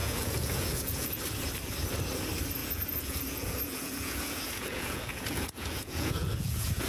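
Mountain bike riding down a dirt trail, heard from an action camera: wind buffeting the microphone, with the rumble and rattle of the tyres and bike over the ground. The noise drops out briefly about five and a half seconds in.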